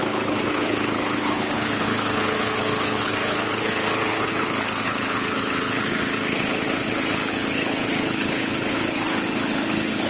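Engine-driven balloon inflator fan running steadily, blowing cold air into a hot-air balloon envelope during cold inflation.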